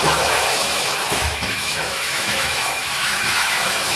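Water running from a handheld shower head, spraying steadily over a wet cat's fur and splashing into the bathtub as the cat is rinsed.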